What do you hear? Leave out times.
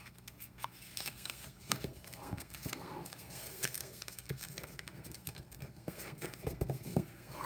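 Origami paper crinkling and rustling under the fingers as its flaps are folded in to the centre line and creased flat. The sound is faint, with scattered small crackles.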